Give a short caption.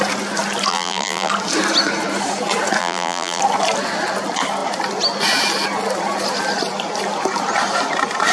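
Lake water lapping and trickling, with scattered sharp clicks and a faint steady low hum.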